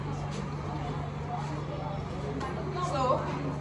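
Steady low mechanical hum under faint voices of people close by, with a woman's voice speaking near the end.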